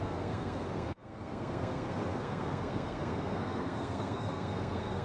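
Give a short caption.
Steady drone of the diesel-electric Jumbo Mark II ferry Wenatchee's engines across the water, mixed with wind and water noise.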